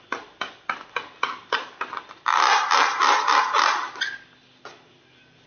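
Fingers tapping and rubbing on a latex balloon: a run of light taps about three a second, then a louder, quicker run of strokes for about two seconds, and one last tap near the end.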